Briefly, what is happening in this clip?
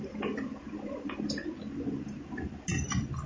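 A metal fork clicks and scrapes on a ceramic plate of noodles.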